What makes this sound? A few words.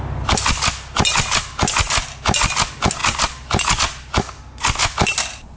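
airsoft shotgun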